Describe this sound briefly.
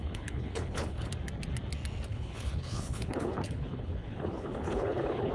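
Wind buffeting a helmet-mounted phone's microphone in a steady low rumble while walking along a marina's floating dock.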